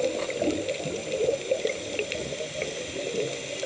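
Underwater bubbling and gurgling with scattered small clicks and pops, heard through an underwater camera.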